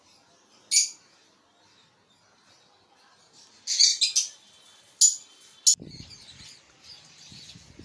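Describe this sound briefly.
Caged lovebirds giving short, shrill chirps.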